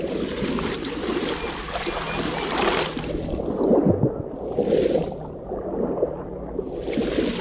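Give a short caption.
Shallow creek water splashing and churning as people wade through it, swelling in several louder spells over a steady rush of water.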